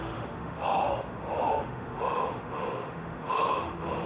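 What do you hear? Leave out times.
A person taking forceful, audible gulps of air, an air-gulping breathing exercise.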